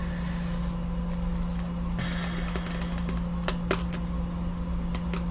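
Light clicks and taps of tarot cards being handled: a few scattered ones, then a quick run of them near the end, over a steady low hum.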